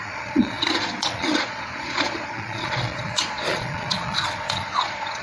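Close-up chewing and biting of a mouthful of raw vegetable salad, with soft wet mouth noises and several short sharp crunches or clicks, the loudest about a second in and again past the middle.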